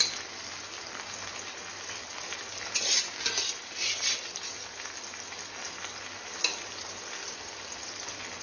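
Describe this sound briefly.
A metal perforated ladle scraping and tapping against a steel pot as cooked basmati rice is spread in a layer. The scraping comes in a few short clusters over a steady hiss.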